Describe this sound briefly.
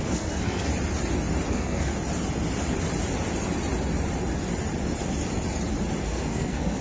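Freight train's hopper wagons and flat wagons rolling past at close range: a loud, steady rumble and rush of steel wheels on the rails.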